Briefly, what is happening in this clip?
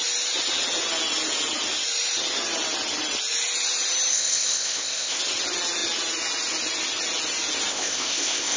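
Angle grinder cutting through the steel blade of a cane machete, a steady loud grinding with a high motor whine.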